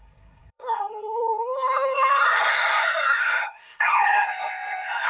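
Husky howling: two long howls starting about half a second in, the first rising slowly in pitch, the second opening with a quick upward swoop and then held, growing rougher near the end.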